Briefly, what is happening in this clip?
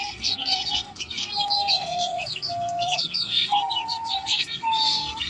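A flock of young chicks cheeping rapidly and without a break, crowding and pecking around a person's feet while hungry. A lower steady tone sounds on and off beneath them, shifting between a few pitches.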